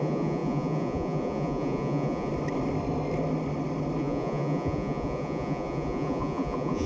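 Armattan Rooster FPV quadcopter's T-Motor F80 brushless motors and propellers spinning at a steady idle while armed and resting on the ground: an even whirring hum with a constant low tone.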